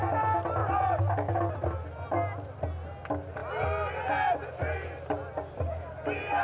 near Morschenich, Hambacher Forst, Deutschland - sound of demonstration
sound of the nearby demonstration against the deforestation of the remains of this forest (Hambacher Forst), in order for German energy company RW Power to exploit lignite resources in this area
(Sony PCM D50)